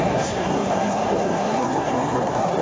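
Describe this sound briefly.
Container freight train's flat wagons rolling past at speed, a steady loud rumble and clatter of wheels on the rails that holds unbroken as the long rake goes by.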